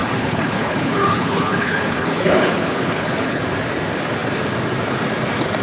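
City street traffic: the steady running of passing motor vehicles, with a brief louder swell about two and a half seconds in.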